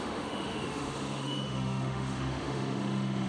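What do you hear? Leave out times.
Diesel passenger trains rolling past on the tracks.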